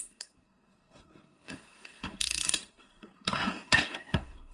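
Wood-filled PLA prints being pried and scraped off a glass 3D-printer build plate with a hand tool: sharp clicks and short scraping bursts, then a heavier knock about four seconds in as the glass plate is set down on the table.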